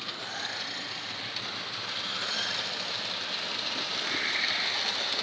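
Rivarossi 2-6-6-6 model locomotive and its wagons running along the layout's track: a steady running rumble that grows louder as the locomotive comes close, loudest about four and a half seconds in, then easing.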